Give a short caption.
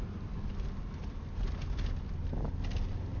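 Subaru Impreza WRX's turbocharged flat-four engine heard from inside the cabin while driving. The engine note climbs several times under acceleration and drops back at each gear change, with a few clicks and rustles from the camera being handled.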